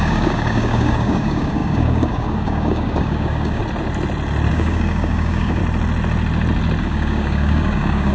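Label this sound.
tractor engine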